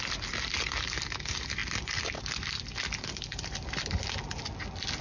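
Blue painter's tape being peeled off a window frame and crumpled into a ball in the hand: a dense, continuous run of crinkling crackles.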